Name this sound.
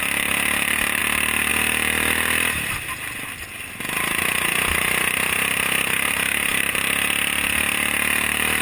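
lawn tractor engine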